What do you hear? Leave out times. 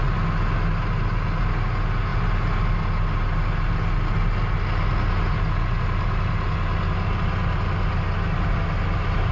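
Heavy diesel engines of a Cat 966D wheel loader and its front-mounted SnoGo MP3D snowblower running steadily under load as the blower cuts through deep snow, heard from inside the loader's cab as a constant low drone.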